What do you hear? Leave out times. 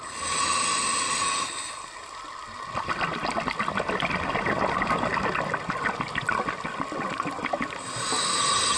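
Scuba diver breathing through a regulator underwater.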